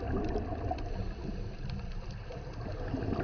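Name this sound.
scuba bubbles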